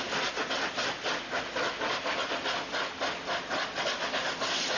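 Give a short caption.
Two steam locomotives working hard on a steep climb: NSWGR 36 class 4-6-0 No. 3642 and 59 class 2-8-2 No. 5910 double-heading, giving rapid, regular chuffing exhaust beats with steam hiss.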